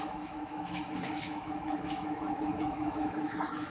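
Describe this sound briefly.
Sheets of paper rustling and crinkling in short, irregular bursts as a baby handles and crumples them, over a steady electrical hum.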